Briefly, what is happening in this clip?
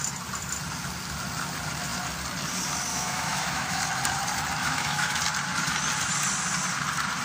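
Model container train running on a layout.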